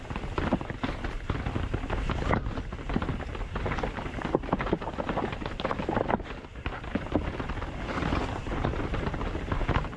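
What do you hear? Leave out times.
Canyon Strive enduro mountain bike riding downhill: tyres and suspension clattering and knocking over rocks, with wind rushing over the camera's microphone.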